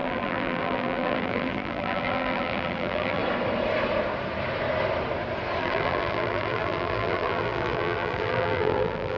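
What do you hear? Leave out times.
Jet airliner on final approach with its gear down, an Airbus A350-900 with Rolls-Royce Trent XWB engines, flying low overhead. Its engine noise carries tones that slide in pitch while it approaches.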